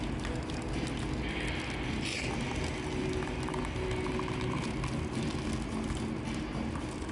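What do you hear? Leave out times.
Water poured in a steady stream into a plastic measuring jug, splashing onto a submerged car thermostat.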